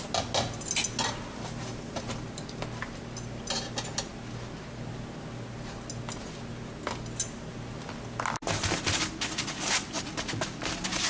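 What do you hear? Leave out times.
Metal kitchen tongs clicking against a wire rack as naan is turned over a stove burner, with a steady low hum underneath.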